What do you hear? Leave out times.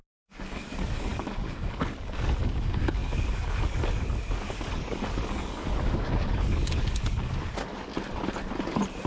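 Mountain bike riding over a rocky dirt trail.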